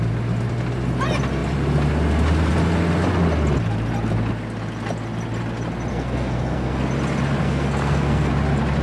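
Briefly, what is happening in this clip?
Engine of the vehicle being ridden in, heard from inside the cabin.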